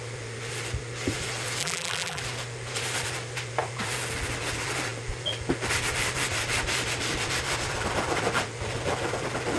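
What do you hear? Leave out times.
Cloth rag rubbing and wiping stain into a plywood shelf: soft, uneven scrubbing strokes with a few light taps, over a steady low hum.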